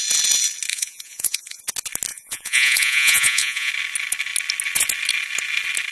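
A wrench and small metal tools clinking and rattling against the engine's aluminium cylinder head in quick irregular clicks, over a steady hiss at the start and again from about two and a half seconds in.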